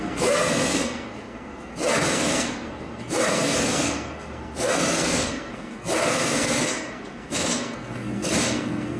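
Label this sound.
air tool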